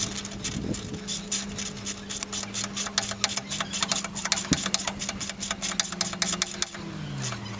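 Socket ratchet wrench clicking in quick regular strokes as the nut on a leaf-spring shackle bolt is tightened.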